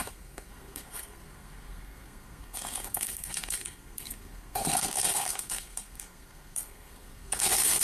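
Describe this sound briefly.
Plastic packaging bag around a toy buckle crinkling and rustling as it is handled and unpacked, in several irregular bursts.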